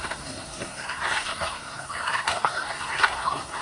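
Domestic turkeys calling faintly: a scattered run of short, soft calls.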